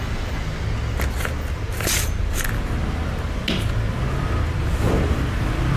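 Short scratchy strokes of a brush working slip into the scored edges of a clay slab, a sharp click near the middle, then softer rustling as the clay slabs are handled on a canvas cloth, over a steady low rumble.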